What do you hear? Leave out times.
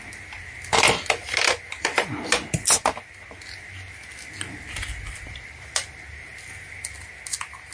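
Gloved hands handling multimeter test leads and clips on a 12 V AGM car battery.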